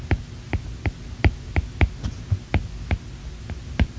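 A stylus tip tapping and clicking on a tablet's glass screen while handwriting: faint, sharp, irregular clicks, about three or four a second.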